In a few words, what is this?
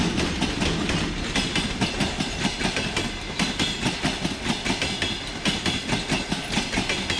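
passenger train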